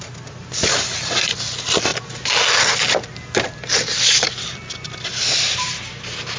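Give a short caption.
Paper greeting cards being handled at a store card rack: cards slid against each other, taken out and turned in the hand, in a run of short scrapes, rustles and sharp clicks over a steady low hum.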